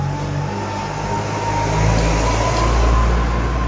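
Road traffic: a motor vehicle passing in the street, its low engine rumble swelling from about halfway through.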